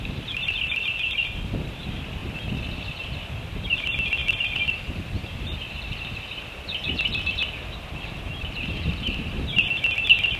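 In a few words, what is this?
animal call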